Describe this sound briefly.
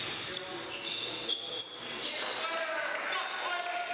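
Basketball game sound in a gym: a ball bouncing on the hardwood floor among many short thuds, over indistinct shouting and chatter from players, all echoing in the large hall.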